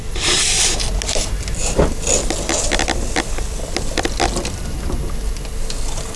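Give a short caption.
Blizzard wind buffeting the microphone as a steady low rumble.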